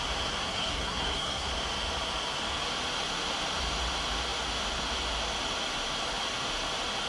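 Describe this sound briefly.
Steady noise of a MiG-29's twin Klimov RD-33 turbofans and the rushing airflow in high-altitude flight: an even hiss with a high whine running through it, unchanging.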